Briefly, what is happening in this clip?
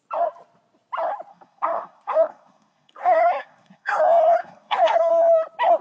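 Hunting dog barking and baying: about eleven loud, clear calls on a steady pitch, most short.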